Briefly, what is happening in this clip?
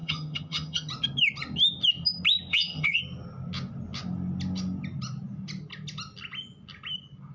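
Malaysian pied fantail singing and chattering: fast runs of squeaky chirps and short whistled glides.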